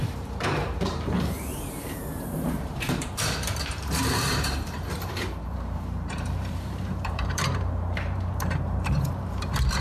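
Scattered knocks and clunks of a steel fire extinguisher mount and a red extinguisher bottle being handled and seated into their cradle in a car trunk, with a cluster of knocks near the end, over a low steady hum.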